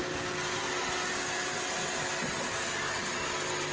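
iRobot Roomba 614 robot vacuum running on a hardwood floor: the steady whir of its suction motor and spinning brushes, with a constant motor whine.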